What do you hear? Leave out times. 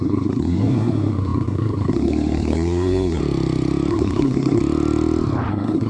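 Small single-cylinder pit bike engine revving up and down as it is ridden over rough ground.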